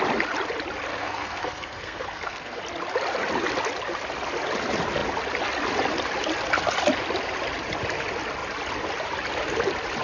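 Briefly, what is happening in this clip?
Shallow pond water splashing and sloshing as a bamboo polo fish trap is pushed into the water and hands rummage inside it, feeling for fish.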